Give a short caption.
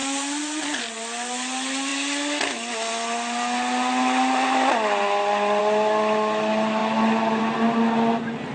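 Turbocharged 13B rotary engine of a drag-racing VW Beetle at full throttle down the strip, its note climbing through the gears with three upshifts.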